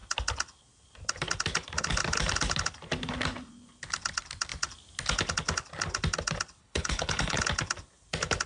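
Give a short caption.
Fast touch-typing on a wired Dell external keyboard.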